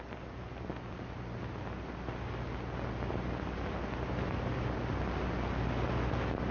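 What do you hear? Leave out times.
Background noise of an old film soundtrack between narration: a steady hiss over a low hum, with scattered faint crackles, slowly growing louder.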